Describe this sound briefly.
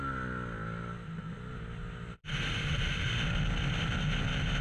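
Motorcycle engines revving, their pitch rising and falling as the bikes pull away.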